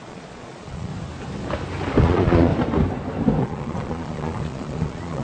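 Heavy rain falling steadily, with a rolling rumble of thunder that builds about a second in, is loudest around two to three seconds in, then fades.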